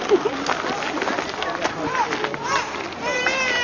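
Several people's voices chattering at once, with footsteps crunching on a dirt path as a group walks. Near the end a high-pitched, wavering call, like a child shouting or singing out, rises above the talk.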